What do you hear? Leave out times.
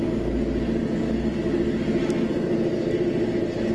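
Norfolk Southern diesel locomotives approaching on a curve, the engines running with a steady drone.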